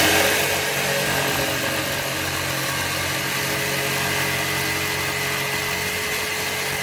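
Corded Black+Decker jigsaw running and cutting through a pine board, starting suddenly and then holding a steady motor hum with the rasp of the reciprocating blade.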